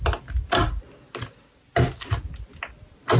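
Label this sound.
slime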